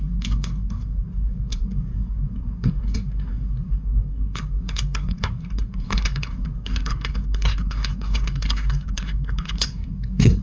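Hand screwdriver driving screws into a Corsair SF450 power supply through a steel case frame: scattered small metallic clicks and scrapes, coming thick and fast from about four seconds in, then one sharp knock just before the end.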